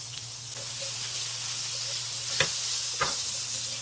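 Sliced red onions sizzling in hot oil in a nonstick frying pan as they are stirred with a silicone spatula. There are two sharp knocks about two and a half and three and a quarter seconds in.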